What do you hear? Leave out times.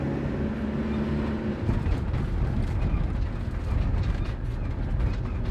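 Campervan driving on a road, heard from inside the cab: road noise with a lot of clattering and rattling.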